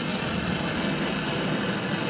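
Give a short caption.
Handheld gas-canister torch burning with a steady hiss as its flame heats a copper pipe joint on a refrigerator compressor for brazing.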